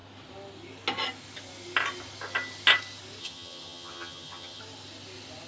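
Cumin seeds sizzling faintly in hot oil in a small pan, the first stage of a tempering, while a metal spoon stirs them with a few sharp clinks against the pan, the loudest about two and a half seconds in.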